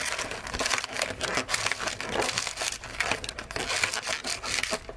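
Inflated latex balloon squeaking and crackling as it is twisted, a pinch twist being divided into two small bubbles, in a dense irregular run of short squeaks and rubs.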